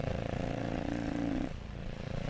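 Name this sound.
motorcycle engine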